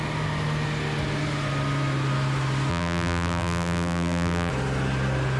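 Vehicle engine running steadily, with a bus driving up and passing close near the end.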